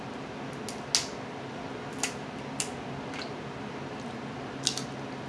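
Snow crab leg shells being cracked and snapped apart by hand: four sharp cracks, the loudest about half a second in and another near the end.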